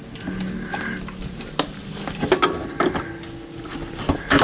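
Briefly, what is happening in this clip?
Scattered clicks, knocks and rubbing from fingers working at the tight push-on wire connectors of a refrigerator compressor's start relay, with a few louder clatters.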